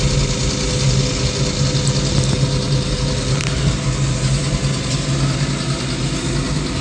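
Steady low mechanical hum with constant background noise, and a few faint clicks.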